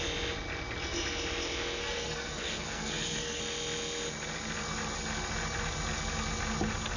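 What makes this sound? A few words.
wood lathe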